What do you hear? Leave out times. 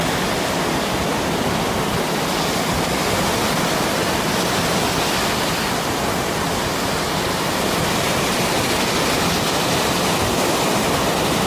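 Ocean surf washing onto a sandy beach.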